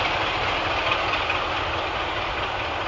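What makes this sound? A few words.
diesel locomotive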